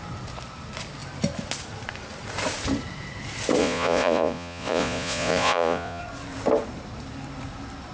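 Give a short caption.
Green bamboo poles knocking together as they are handled.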